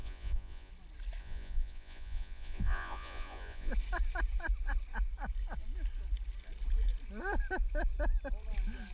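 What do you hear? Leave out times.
Water splashing around legs wading through a shallow river, with a low wind rumble on the microphone.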